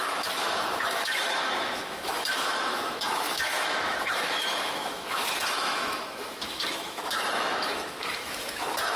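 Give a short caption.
Squash rally on a glass court.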